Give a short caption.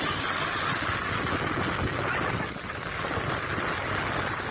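Small sea waves washing up onto the beach, a steady rushing noise with wind buffeting the microphone.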